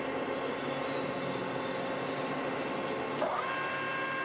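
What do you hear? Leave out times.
Metal-cutting lathe (Celtic 14 x 1000 mm) running, its spindle drive starting up abruptly with a steady mechanical running noise.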